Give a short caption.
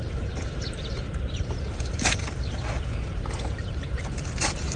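Steady low rumble of wind on the microphone, with a few faint clicks spread through.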